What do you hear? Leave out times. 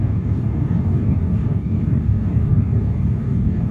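Airliner cabin noise at a window seat over the wing during descent: a steady low rumble of the engines and airflow, with faint engine tones slowly drifting lower in pitch.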